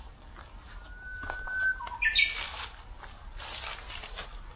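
Birdsong: one bird holds a whistled note for about a second, then gives a quick run of higher notes, while other birds chirp briefly. A short rustling noise follows near the end.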